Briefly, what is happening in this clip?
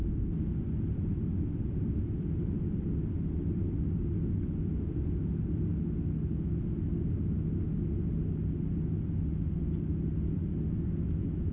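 Boeing 737-800's CFM56-7B jet engines idling, a steady low rumble heard inside the cabin.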